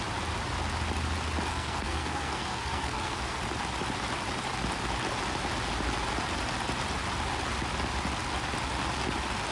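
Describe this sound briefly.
Steady rain falling, with scattered drops ticking on an umbrella overhead and a low rumble underneath.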